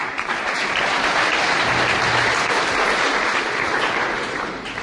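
Audience applauding, starting suddenly, building to a full round and then dying away near the end.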